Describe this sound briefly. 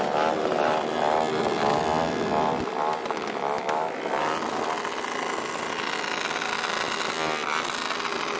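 Several two-stroke motorcycles with racing exhausts revving, their pitch rising and falling in quick blips.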